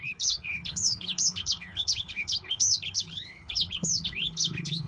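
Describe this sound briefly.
Caged sanger (white-rumped seedeater) singing long, rapid runs of high chirps and trills, broken by a few short pauses.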